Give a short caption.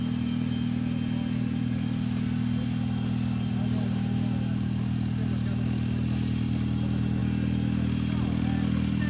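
Formula 4 race car's engine idling steadily at close range, at a constant pitch with no revving.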